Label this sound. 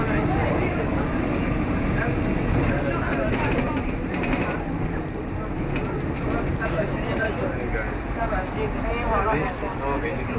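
bus engine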